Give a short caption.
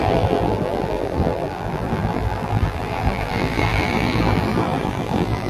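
Wind buffeting the microphone over the steady low rumble of a moving vehicle's engine and tyres on the road.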